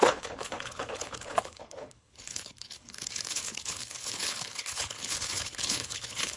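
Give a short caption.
Thin plastic wrapping and a clear blister tray crinkling as a small figure is unwrapped by hand.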